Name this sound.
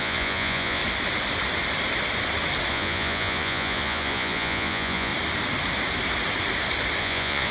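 creek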